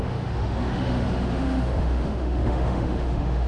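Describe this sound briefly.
Wind rumbling on the microphone.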